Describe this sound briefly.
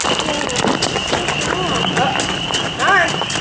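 A horse's hooves walking on a gravel path, irregular crunching clops that grow fainter as the horse moves away.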